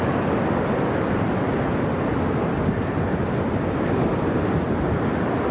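Steady low roar of ocean surf with wind buffeting the microphone, an even rumble with no separate events.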